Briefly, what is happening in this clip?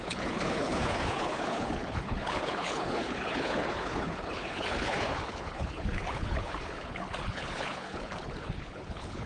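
Small sea waves washing and breaking against jetty rocks, swelling louder and easing off, with wind buffeting the microphone.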